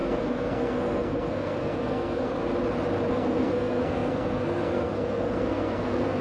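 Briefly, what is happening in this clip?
Class 91 electric locomotive pulling slowly out of a station, its electrical equipment giving a loud, steady hum with several fixed tones.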